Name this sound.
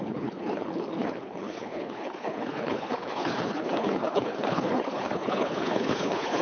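wind noise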